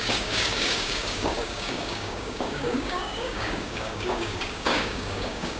cologne, zeppelinstrasse, kaufhaus, schreibwarenabt
soundmap: köln/ nrw
schreibwarenabteilung eines kaufhauses am mittag - gespräche, kassenpiepsen, raumatmo, schritte
project: social ambiences/ listen to the people - in & outdoor nearfield recordings - listen to the people